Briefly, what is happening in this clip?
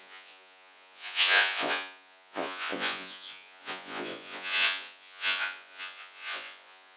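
Irregular knocks, clatter and scraping of a sack truck and ceramic plant pots being handled and shifted across a concrete floor.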